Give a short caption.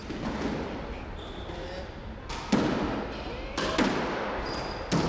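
A squash rally.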